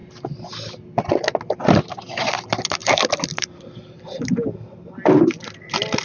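Plastic trading-card pack wrapper being torn open and crinkled, with irregular crackling in two spells, one from about a second in and one again near the end.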